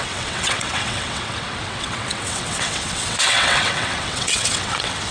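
Scallops in their shells cooking on a small charcoal grill: a steady sizzle and crackle, with a sudden loud crack about three seconds in and a sharp click about a second later.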